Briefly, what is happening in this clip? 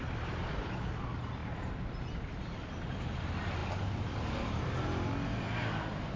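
Motor-vehicle engine and road noise from a car driving through town traffic, a steady low rumble that swells and eases.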